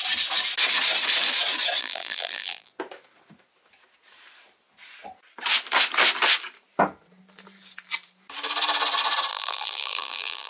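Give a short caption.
Abrasive sanding and rubbing on the rusty steel of an old wrench, taking the rust off.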